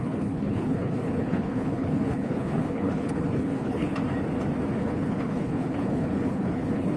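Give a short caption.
Steady cabin noise inside an Airbus A320 on final approach, heard from a seat over the wing: the CFM56 engines running with a steady low hum under rushing airflow.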